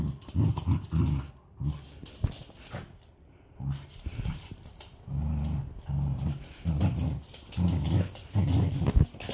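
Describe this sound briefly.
Pembroke Welsh corgi growling in short low bursts as it attacks and tugs a toy, with its claws clicking and scrabbling on a hard floor. After a brief quiet spell, the growls come again and again.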